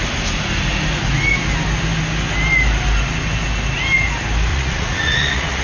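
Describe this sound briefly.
Kitten mewing.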